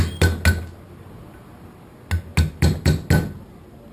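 Carving mallet striking a gouge as it cuts into wood: three quick sharp knocks, then after a pause of about a second and a half, five more, each with a short clinking ring.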